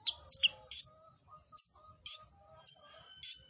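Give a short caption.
Caged male sunbird singing.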